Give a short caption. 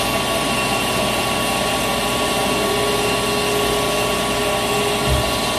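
A few sharp clicks.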